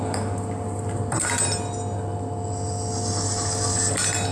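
Metal kitchen utensils clink and clatter against a wooden worktop. There is a small click early, a loud clatter about one and a half seconds in, and another cluster of clinks near the end, all over a faint steady hum.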